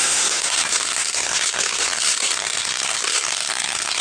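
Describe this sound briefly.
Chili-Spinner firework burning on a post.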